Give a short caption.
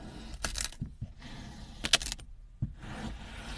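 Knife blade slicing through packed balls of kinetic sand: a grainy crunching scrape with each cut, four cuts in a row split by short pauses, each ending in a crisp crackle as the blade goes through.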